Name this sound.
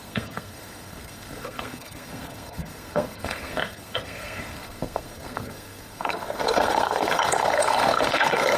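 automaton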